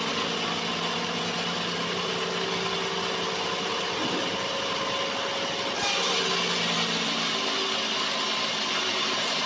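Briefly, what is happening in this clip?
Homemade band sawmill cutting a sengon (albasia) beam: a steady machine drone with the hiss of the band blade in the wood.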